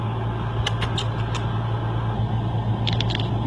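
Domestic cat giving a short, faint, level high-pitched call right at the start, followed by a few faint clicks over a steady low hum.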